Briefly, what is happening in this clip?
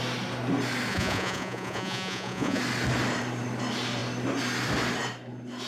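Running machinery of a plastic sheet extrusion line: a loud, even mechanical noise over a constant low hum, with a few dull thumps.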